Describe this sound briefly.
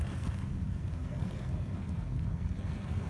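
Shallow sea water moving around a person wading and sitting in it, under a steady low wind rumble on the microphone.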